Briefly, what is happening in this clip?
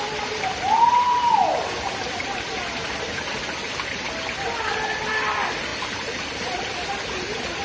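Small shallow stream trickling and flowing over rocks, a steady water sound.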